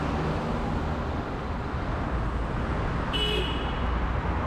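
Steady road traffic noise with vehicles running past on the road. A single short high-pitched beep sounds about three seconds in.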